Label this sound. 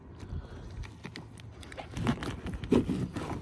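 vinyl handling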